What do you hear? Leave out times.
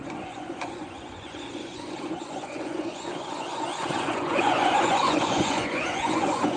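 Electric motor and drivetrain of a Traxxas Slash 4x4 radio-controlled truck whining as it laps a snowy track.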